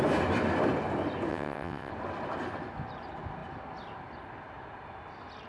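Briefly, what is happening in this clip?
Passenger train coaches rolling away on the rails, the wheel-on-rail noise fading steadily as the last coach recedes.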